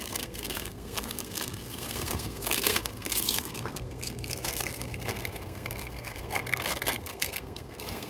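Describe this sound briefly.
Plastic biscuit wrapper and carrier bags being handled and torn open, crinkling and crackling in irregular bursts.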